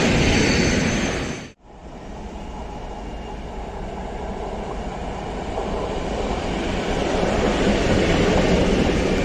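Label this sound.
train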